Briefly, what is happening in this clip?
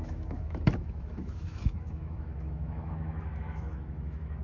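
A steady low engine hum.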